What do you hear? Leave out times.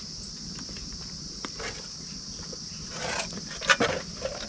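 Steady high chirring of crickets and other insects, with scattered clinks and knocks of camp cookware and utensils as coffee is made.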